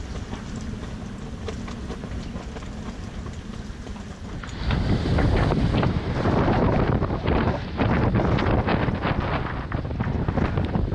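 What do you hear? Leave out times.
Strong gale wind across a sailboat's cockpit: a steady rushing, with the wind buffeting the microphone.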